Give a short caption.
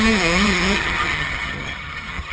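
Motocross dirt bike engine, heard from on board, revving up and dropping back over and over as the rider accelerates, shifts and rolls off around the track.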